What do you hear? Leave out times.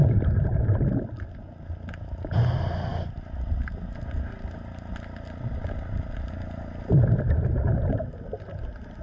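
Scuba diver's regulator breathing underwater, recorded close.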